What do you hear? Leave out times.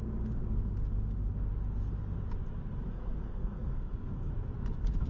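Porsche 718 Boxster S's turbocharged 2.5-litre flat-four running as the car drives.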